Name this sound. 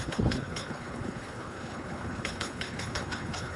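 boat engine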